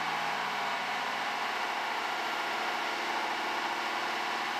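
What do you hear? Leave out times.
Compound-turbocharged L5P Duramax 6.6-litre V8 diesel running on a chassis dyno.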